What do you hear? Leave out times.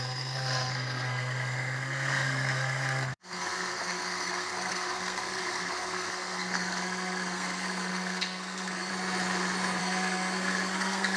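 Electric mixer grinder running at speed with a steady motor whine.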